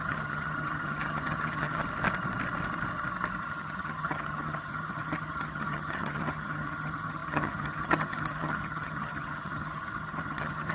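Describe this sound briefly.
BMW R1200GS boxer-twin engine running steadily while the motorcycle rolls down a rocky dirt track, its tyres crunching and knocking over loose stones.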